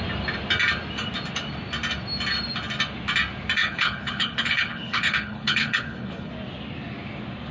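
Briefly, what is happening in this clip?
Sharp metallic clicks and clinks from truing a spoked motorcycle rear wheel on a stand, the spoke wrench working the nipples, in two runs of quick clicks with a pause between them. A low steady rumble lies underneath.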